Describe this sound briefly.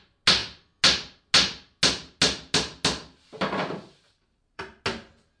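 Hammer nailing a panel onto the wooden frame of a plywood boat console.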